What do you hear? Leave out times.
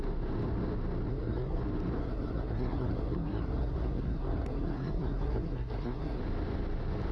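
Steady road and engine noise heard inside a car's cabin at expressway speed: a heavy, even low rumble of tyres and engine.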